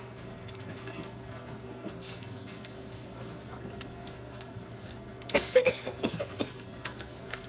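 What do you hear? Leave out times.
A knife and hands gutting a fresh tilapia: scattered clicks and wet handling sounds.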